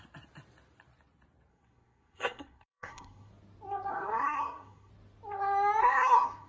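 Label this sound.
cat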